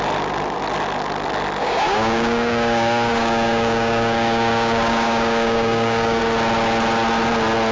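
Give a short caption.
Model airplane's electric motor and propeller heard through the onboard FPV microphone with a rush of air.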